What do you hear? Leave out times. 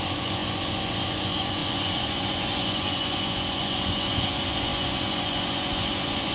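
Ardmel ultrasonic sewing machine running, a steady hum with a hiss above it, as it welds a strap to non-woven fabric without thread.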